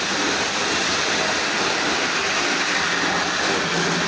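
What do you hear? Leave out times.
Model railway trains running on the layout's track: a steady whirring and rattling of the small electric locomotives and their wheels on the rails.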